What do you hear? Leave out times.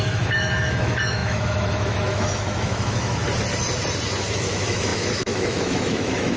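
Model CN diesel locomotive and its train running on a model railway layout.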